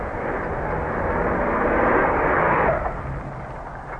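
A full-size pickup truck driving up and pulling to a stop. Its engine and tyre noise grows louder, then drops away about three seconds in.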